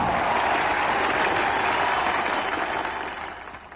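Audience applause, steady and then fading out over the last second or so.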